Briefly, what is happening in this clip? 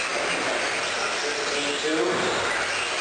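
Electric 2WD R/C stadium trucks running on an indoor dirt track: a steady mix of motor and tyre noise, with people's voices in the hall.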